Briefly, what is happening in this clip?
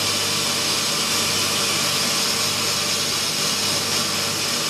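Sandblaster nozzle firing purpose-made blasting grit against York stone: a steady hiss of air and grit with a steady hum underneath, deep-cutting the stone through a stencil.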